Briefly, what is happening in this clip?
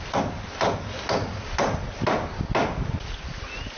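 A hammer striking nails on the roof frame.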